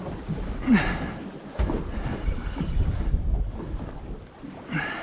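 Wind buffeting the microphone and water against a small boat, a low gusting rumble. A short falling pitched sound comes about a second in, and another brief one near the end.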